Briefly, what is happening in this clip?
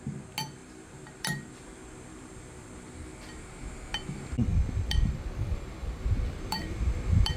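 Scattered light clinks, about eight of them at irregular moments, each ringing briefly at a clear, high pitch, with the pitch differing from one clink to the next.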